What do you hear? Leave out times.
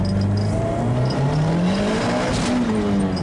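Turbocharged Honda Civic D16Z6 engine running without its exhaust, so it is effectively straight-piped after the turbo: it revs up and drops back several times as the car accelerates through the gears. A high turbo whistle sits over the engine at times.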